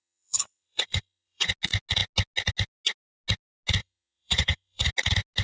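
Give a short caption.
Typing on a computer keyboard.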